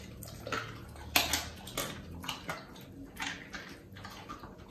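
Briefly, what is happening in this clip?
A German Shepherd chewing and tearing at a chunk of raw meat.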